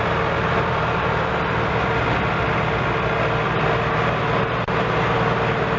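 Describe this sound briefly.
Massey Ferguson tractor diesel engines running hard under heavy load as the tractors strain against each other and a loaded sugarcane trolley. It is a loud, steady labouring note whose pitch sags slightly a few times.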